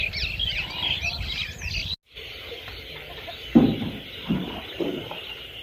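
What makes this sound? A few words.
birds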